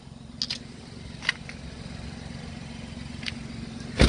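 Car engine idling with a steady low hum, with a few faint light ticks.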